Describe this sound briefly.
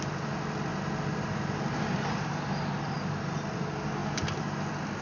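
Steady low drone of an engine running, with a few faint clicks.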